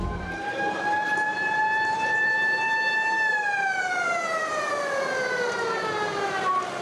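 Ambulance siren sounding one long, slow wail: the pitch climbs gradually for about three seconds, then slides steadily down over the next four.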